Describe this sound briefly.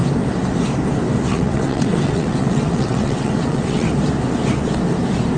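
Oiled hands rubbing and kneading the skin of a man's abdomen during a massage: a steady rubbing hiss with faint small clicks scattered through it.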